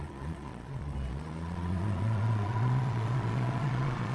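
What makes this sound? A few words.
backhoe loader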